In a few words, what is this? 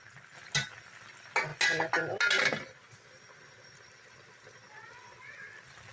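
pot lid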